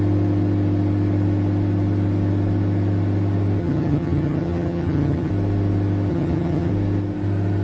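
LG microwave oven running, a steady low hum, while it cooks a glass dish of khaman dhokla batter on a five-minute cycle. The hum breaks briefly about seven seconds in.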